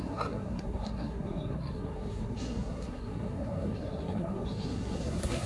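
Outdoor ambience: a steady low rumble with many short, high chirps of small birds scattered throughout.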